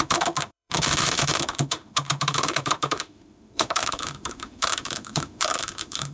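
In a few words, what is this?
magnetic balls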